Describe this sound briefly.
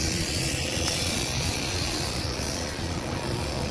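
Steady rumble of road traffic.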